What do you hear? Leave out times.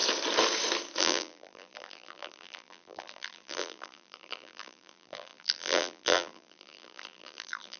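Close-miked eating of instant ramen noodles.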